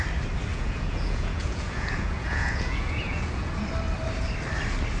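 Crows cawing several times at irregular intervals among roadside trees, over a steady low rumble of outdoor background noise; another bird gives a quick falling whistle near the end.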